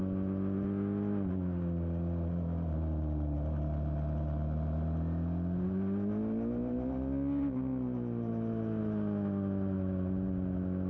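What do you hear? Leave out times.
A racing engine running hard without a break. Its pitch climbs under acceleration and drops sharply several times at gear changes or lifts off the throttle.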